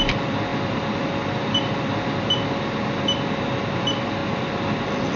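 Steady hum and hiss of a Haas CNC mill standing by, with a faint steady tone. In the middle come four faint short high beeps, about 0.8 seconds apart.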